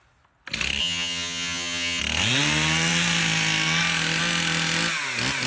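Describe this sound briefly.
Stihl two-stroke chainsaw being pull-started.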